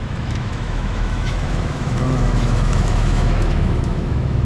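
Small motorbike engine running steadily while riding, with wind rushing over the microphone and tyre noise. Both get a little louder about two seconds in.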